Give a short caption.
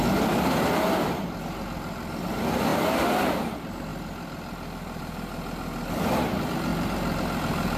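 2009 Kenworth T270's PACCAR six-cylinder diesel engine running in the open engine bay, just after starting.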